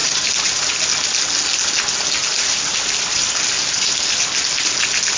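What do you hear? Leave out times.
Steady rain falling, with many sharp individual drop hits.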